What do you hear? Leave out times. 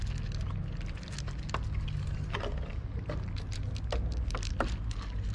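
Several cats chewing dry kibble from plastic trays: a run of irregular sharp crunches and clicks over a steady low rumble.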